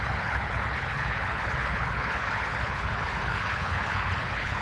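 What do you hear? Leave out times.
Boeing 737 MAX 8's CFM LEAP-1B turbofan engines at departure power: a steady, deep jet roar with a rushing hiss above it.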